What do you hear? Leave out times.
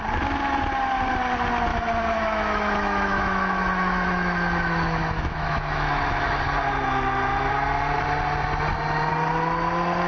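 Sport motorcycle engine at full throttle on a racetrack, its pitch climbing through the gears with brief dips at the shifts.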